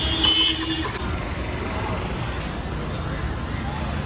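City street traffic: a steady rumble of passing cars and scooters, with a brief higher-pitched sound in the first second.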